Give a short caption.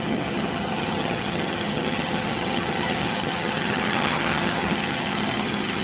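Tourist road train on the move: a steady engine hum with road and wind noise.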